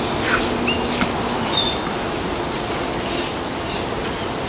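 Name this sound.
ambience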